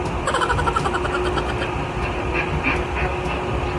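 A woman's short burst of laughter about half a second in: a quick run of rapid 'ha-ha' pulses lasting under a second.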